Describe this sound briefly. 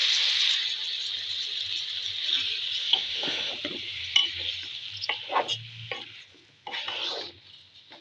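Rice, lentils and vegetables sizzling in a frying pot.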